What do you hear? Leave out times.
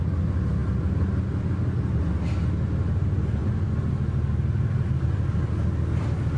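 Pakistan Railways diesel locomotive's engine running close by.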